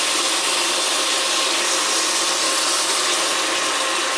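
Tomato-and-onion masala with peas sizzling steadily in an aluminium kadai on an induction cooktop, with lemon juice just squeezed in, and a faint steady hum under it.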